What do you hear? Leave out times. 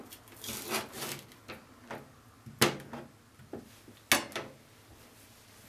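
Kitchen knife knocking and scraping on a plastic cutting board as chunks of raw beef shank are cut and shifted about: irregular sharp knocks.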